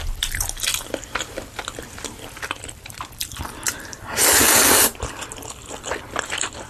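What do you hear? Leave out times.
A person eating spicy stir-fried instant noodles close to the microphone.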